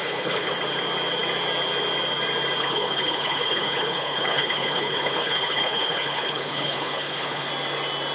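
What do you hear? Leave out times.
Commercial bakery dough mixer running, its hook turning flour in the bowl: a steady motor hum with a high whine.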